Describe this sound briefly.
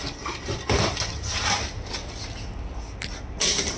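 Cardboard carton being torn open and its boxes handled: rustling and ripping of cardboard with four sharp knocks or clicks.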